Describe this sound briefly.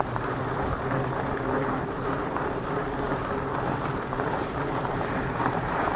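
Electric mountain bike riding along a gravel track: a steady rush of tyre and wind noise with a faint, even hum underneath.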